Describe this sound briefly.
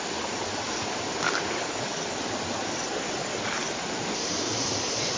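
Steady outdoor hiss of running water and open air, with a few faint light clicks as a freshly caught fish is handled in the grass.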